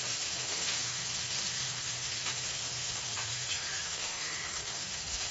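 Mutton chapli kabab patty sizzling steadily in oil on a hot nonstick tawa, just after being laid in the pan.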